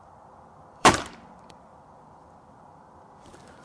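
A single shot from a .22 Gamo Magnum Gen 2 break-barrel air rifle firing an H&N 21-grain slug: one sharp crack about a second in that dies away quickly.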